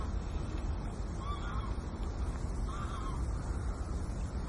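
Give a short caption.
A bird calling repeatedly.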